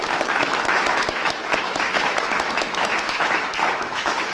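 Audience applauding: many hands clapping steadily, thinning a little near the end.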